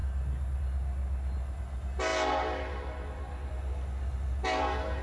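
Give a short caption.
Horn of an approaching BNSF SD70ACe freight locomotive.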